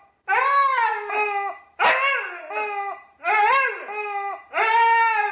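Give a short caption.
A rubber chicken toy squawking in flat, buzzing calls, alternating with a Siberian husky howling back in arching, rising-and-falling calls.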